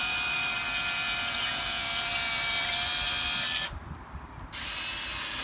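Huina 1580 RC excavator's small electric motors and gear trains whining steadily as the machine slews and works its boom and arm. The whine stops for about a second just after three and a half seconds in, then starts again.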